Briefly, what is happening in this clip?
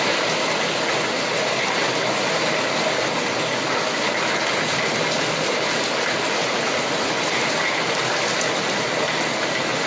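Steady heavy rain falling, a constant hiss with individual drops ticking close by now and then.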